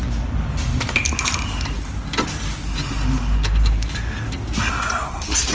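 Light metallic clicks and rattles as an aftermarket motorcycle footpeg and its pivot hardware are handled and fitted onto the footpeg bracket. The clicks are scattered, with a cluster about half a second in.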